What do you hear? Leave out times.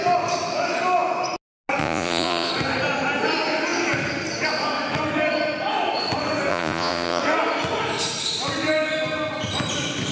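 Game sound from a basketball game in a gymnasium: a basketball bouncing on the hardwood court amid overlapping players' and spectators' voices, with the hall's reverberation.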